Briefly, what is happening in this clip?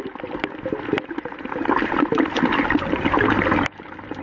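Muffled underwater gurgling and sloshing of seawater picked up by a camera's microphone while submerged, swelling and fading in surges.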